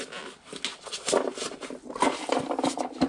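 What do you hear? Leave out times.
Hands handling a plastic air-filter housing and a paper filter element: irregular light clicks, taps and rustles.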